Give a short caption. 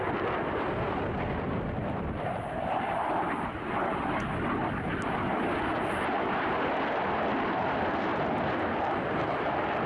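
F-35B Lightning II's single Pratt & Whitney F135 jet engine running loud and steady overhead, a continuous jet noise with no break.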